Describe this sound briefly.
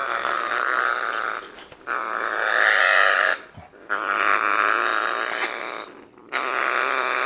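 Young parrots begging while being hand-fed.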